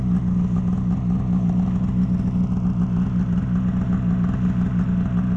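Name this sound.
snowmobile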